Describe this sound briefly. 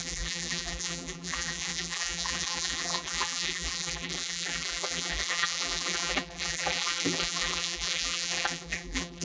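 Clear plastic wrapper of a hard-candy lollipop crinkling as it is handled and torn open.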